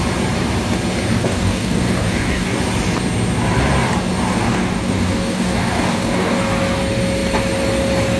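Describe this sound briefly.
Steady drone of a vacuum cleaner motor running throughout.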